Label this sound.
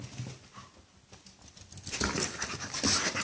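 dogs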